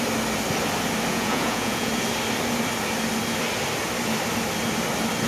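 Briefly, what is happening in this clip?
Water pouring in a steady stream from a flow meter's outlet into a plastic bucket of water: a constant rushing splash, with a steady low hum underneath.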